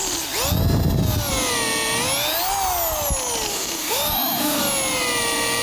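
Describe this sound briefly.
Power drill boring into a wooden post, its motor whine dropping in pitch as it bogs down under load and speeding back up, several times over.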